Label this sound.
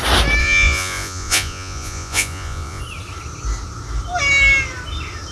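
cat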